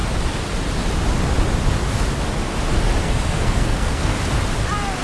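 Ocean surf washing on the beach, a steady rush of noise, with wind rumbling on the microphone.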